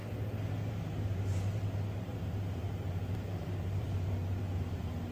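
A steady low rumble that swells and eases slightly, with one faint tick about one and a half seconds in.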